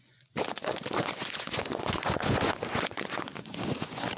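Loud crinkling and rustling right up against the microphone, starting about half a second in and cutting off suddenly near the end.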